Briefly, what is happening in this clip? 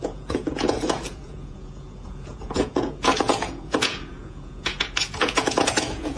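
Metal cap of a desk cable grommet rattling and clattering in its hole as it lifts and drops back. The clicks come in irregular bursts with short pauses between them.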